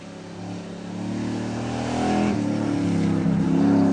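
Hill-climb car's engine accelerating and growing louder as it approaches. It has a low note that rises through the revs, with a gear change about two and a half seconds in.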